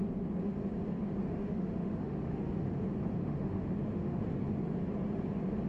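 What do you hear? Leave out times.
Kobe Municipal Subway 6000-series train running at speed through a tunnel, heard from inside the car: a steady, loud rumble of wheels on rail, with no station stop.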